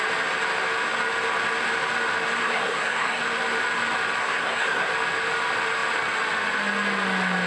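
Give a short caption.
Cleanblend 3-horsepower blender motor running steadily, blending a smoothie.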